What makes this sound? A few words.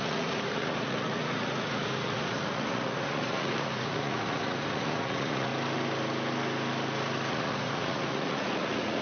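lawn mower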